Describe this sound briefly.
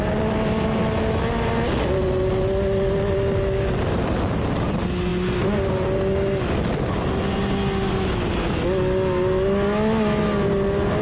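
Race buggy's engine running hard through an autocross run, heard from inside the open cabin. Its pitch climbs under throttle and drops suddenly several times as the driver lifts or shifts.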